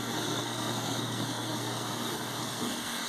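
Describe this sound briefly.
MultiCam CNC router running, with a steady rushing from its spindle and dust-extraction hose.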